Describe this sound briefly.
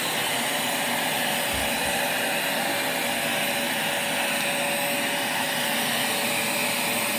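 Vacuum cleaner running steadily, a constant whir with a steady tone, being pushed over a rug.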